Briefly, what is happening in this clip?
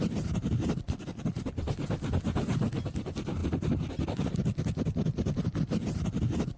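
Felt-tip marker tip drawing across paper.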